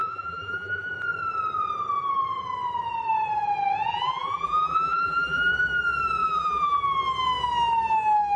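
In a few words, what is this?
siren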